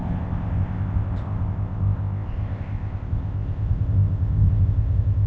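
A car's engine and road noise as it drives slowly, a low rumble that grows louder about three and a half seconds in.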